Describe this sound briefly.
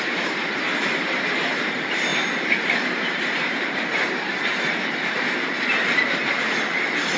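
Freight train of silo wagons rolling through: steady wheel-on-rail noise with a continuous high wheel squeal and irregular clacks as wheels cross rail joints.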